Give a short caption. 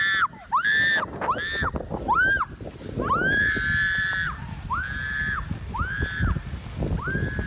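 A woman screaming again and again on the way down a long dry toboggan slide.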